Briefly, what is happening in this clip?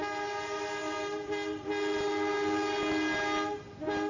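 CC201 diesel-electric locomotive sounding its horn.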